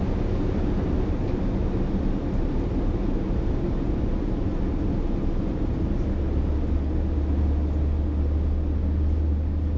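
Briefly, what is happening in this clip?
SANY 6x4 dump truck running on the road, heard from inside the cab: a steady low engine drone with road noise.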